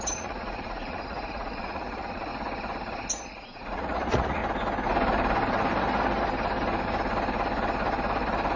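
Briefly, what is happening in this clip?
Small electric motor and gears of a home-made toy tractor running, a steady whir.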